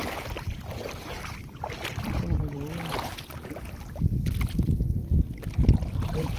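Wind buffeting the microphone in gusts over shallow tidal water, with water sloshing and splashing.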